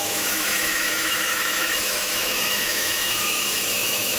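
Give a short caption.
Band saw running steadily, its blade cutting the wood of a cricket bat blank.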